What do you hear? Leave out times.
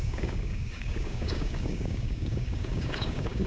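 Wind buffeting the microphone while a mountain bike descends a dirt trail. The bike's tyres and frame rattle and clatter over rough ground the whole way.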